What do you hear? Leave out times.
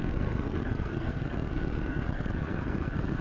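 Vehicle running steadily downhill on a mountain road: a continuous low rumble with road and wind noise and a steady high whine over it.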